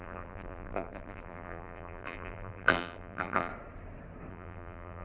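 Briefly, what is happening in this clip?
Metal spoon clinking and scraping against a steel cooking pot during stirring: a few sharp clinks.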